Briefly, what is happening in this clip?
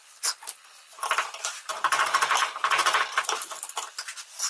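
Steel hand chisel paring and scraping out a butterfly-key mortise in a wooden tabletop.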